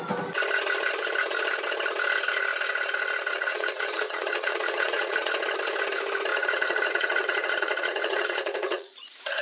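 Many dancers' ankle rattles shaking together in a dense, continuous rattle as the dancers stamp, with a brief drop about nine seconds in.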